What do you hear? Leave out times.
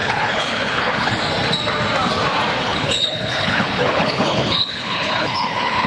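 Live basketball game in a large, echoing gym: basketballs bouncing on the hardwood court under a constant mix of players' and spectators' voices, with a few brief high squeaks that sound like shoes on the floor.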